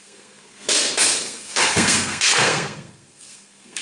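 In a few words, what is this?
sword cuts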